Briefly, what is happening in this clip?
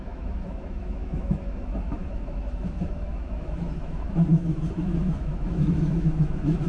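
Subway train in motion: a steady rumble of wheels on the rails.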